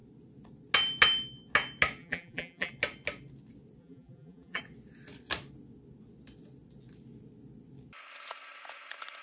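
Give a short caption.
Cutlery and hands knocking and scraping on a ceramic plate while a baked potato is cut open and topped.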